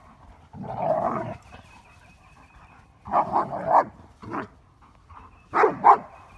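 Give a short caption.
Dogs barking in short bursts while they play-fight, a Doberman and Dogo Argentinos wrestling and chasing.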